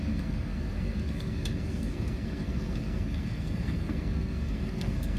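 Cabin noise of an Airbus A321 taxiing: a steady low rumble from the engines and airframe, with a few faint ticks.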